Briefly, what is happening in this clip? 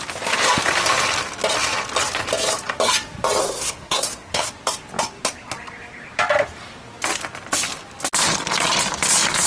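Blood cockle shells clattering as they are poured from a metal bowl onto aluminium foil and tossed by hand with herbs, with the foil crinkling under them.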